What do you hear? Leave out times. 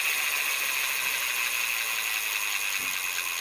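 Electric bike's rear hub motor spinning the lifted rear wheel under throttle.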